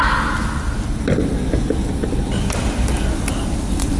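Low steady background noise with a short knock about a second in, then a few faint clicks.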